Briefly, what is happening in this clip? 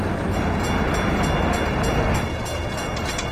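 Steady street noise with a motor car's engine running: a low rumble under a busy hum.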